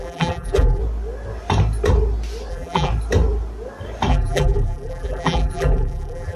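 Homemade 12-volt electric hammer press cycling: a low motor hum under sharp knocks that come in pairs about once a second as the ram strikes down and comes back up.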